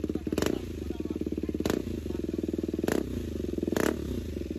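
KTM Duke 390's single-cylinder engine idling steadily through an aftermarket full-system exhaust. A sharp pop comes four times, about every second and a quarter.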